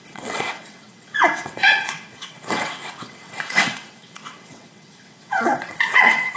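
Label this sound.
dog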